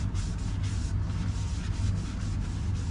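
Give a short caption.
Steady low hum of a wood lathe running.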